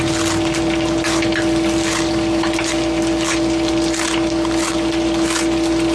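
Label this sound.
scissors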